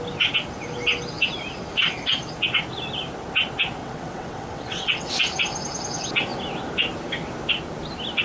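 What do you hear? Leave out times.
Woodland birds singing.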